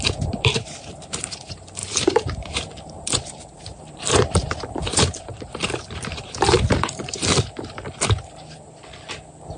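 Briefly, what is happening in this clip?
Glossy slime being pulled from a silicone mold and squeezed and stretched by hand.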